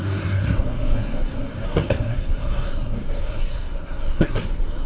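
Longboard wheels rolling over a concrete walkway: a steady rumble and hum, with a few sharp clacks as the wheels cross cracks and joints in the pavement, about two seconds in and again later.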